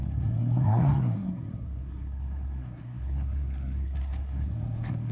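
MK4 Toyota Supra's engine idling, with one quick rev about half a second in, then settling back to a steady idle.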